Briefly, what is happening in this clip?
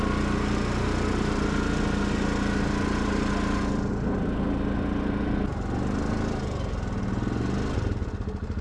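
Tractor engine running steadily under way.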